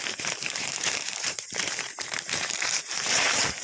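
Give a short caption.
Leaves, twigs and undergrowth rustling and crackling as someone pushes through dense vegetation.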